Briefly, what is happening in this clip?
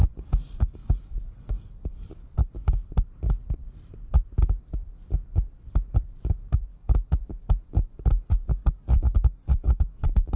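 Horse cantering on sand footing: a steady rhythm of low, dull hoofbeat thumps, with the jolts of the ride, heard through a rider's helmet camera.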